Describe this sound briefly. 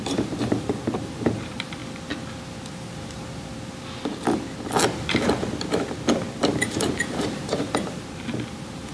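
Screwdriver turning screws back into the head of a KNF diaphragm pump.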